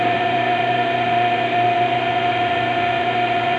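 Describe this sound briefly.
Hydraulic power unit's electric motor and pump running steadily during a hydraulic cylinder test, a constant hum with a pitched whine.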